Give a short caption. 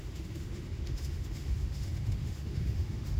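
Low, steady rumble of a motor vehicle engine running, growing slightly louder.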